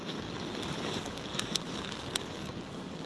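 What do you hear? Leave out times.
Campfire of dry sticks and leaves catching alight: crackling with scattered sharp pops that come thicker and louder as the flames take hold, over a rushing noise that swells with it.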